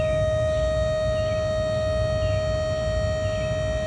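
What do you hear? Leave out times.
12-volt double-acting KTI hydraulic power unit running with a steady high whine over a low rumble, powering a trailer's tilt frame down.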